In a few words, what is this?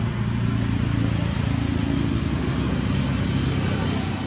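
traffic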